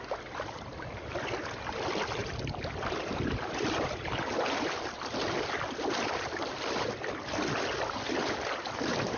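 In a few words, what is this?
wading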